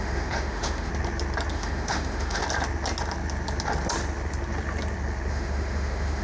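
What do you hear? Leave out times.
MTZ-82 tractor's diesel engine running steadily while its hydraulic crane grapple handles wooden fence posts.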